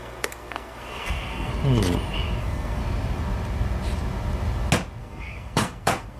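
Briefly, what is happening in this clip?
A string of sharp metal taps, a small hammer knocking against the stuck, corroded float pin of an outboard carburetor.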